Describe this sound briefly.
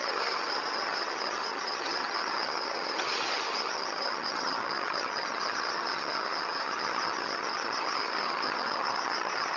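Crickets chirping in a steady chorus, a continuous high-pitched trill with fast pulsing, over a steady background hiss.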